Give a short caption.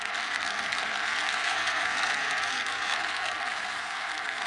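Wind rushing over a camera on a paraglider in flight.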